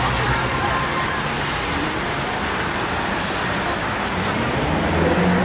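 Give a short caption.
Busy city street traffic.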